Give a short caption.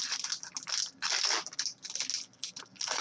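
A trading card pack's wrapper crinkling and tearing as it is opened, in a run of crackly bursts.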